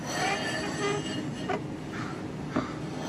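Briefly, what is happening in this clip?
A steel straightedge being handled and moved against a wooden end-grain cutting board while checking it for flatness.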